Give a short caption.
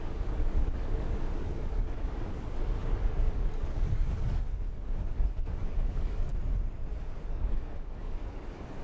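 Strong wind buffeting the microphone.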